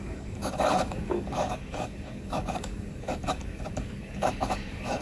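Fountain pen with an elastic extra-fine nib scratching faintly across paper in short strokes as a word is written, with a slightly louder stroke about half a second in.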